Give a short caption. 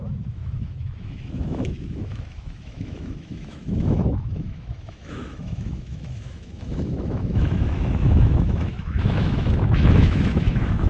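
Wind buffeting the microphone of a camera carried by a downhill skier, with the hiss of skis sliding and turning through soft snow.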